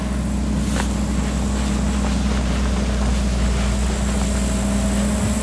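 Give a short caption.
Steady low hum of an engine running at a distance, unchanging throughout.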